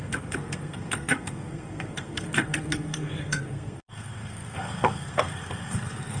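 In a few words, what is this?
spoon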